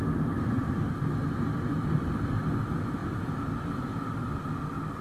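Motorcycle riding along a wet road: steady engine and wind rumble with road noise, easing off slightly near the end.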